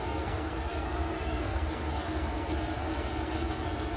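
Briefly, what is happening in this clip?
Diesel railcar of a special express train idling while it stands at the station, a steady low hum.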